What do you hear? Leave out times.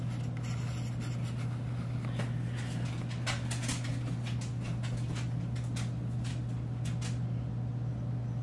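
Kitchen faucet running in a steady stream over hands being washed at a steel sink, over a constant low hum.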